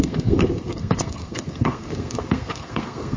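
Basketball being dribbled on an asphalt street: a steady run of bounces, roughly one every two-thirds of a second. A louder, muffled burst comes at the very start.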